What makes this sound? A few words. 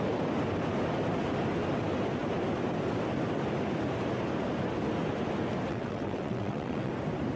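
floodwater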